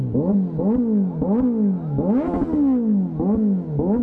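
Kawasaki Z900 inline-four with a de-catted full-system Arrow exhaust, revved in quick throttle blips, about two a second, the pitch jumping up and falling back each time. Very loud.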